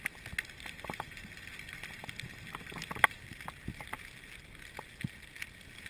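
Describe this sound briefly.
Underwater ambience picked up by a mask-mounted action camera in its housing: a steady hiss with scattered, irregular sharp clicks and crackles, a few of them louder.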